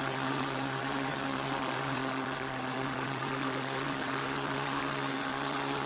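Lawn Works 40V battery-powered push mower running while mowing grass: the electric motor and spinning blade give a steady hum.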